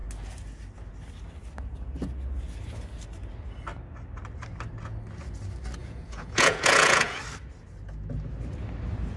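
Cordless drill-driver undoing the T25 Torx screws of a plastic wheel-arch liner, with clicks of handling and a loud, short burst about seven seconds in.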